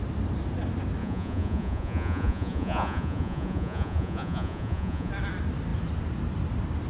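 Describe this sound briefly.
Outdoor background: a steady low rumble.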